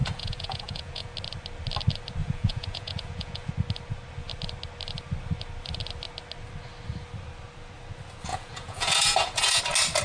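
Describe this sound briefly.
CDV-700 Geiger counter clicking.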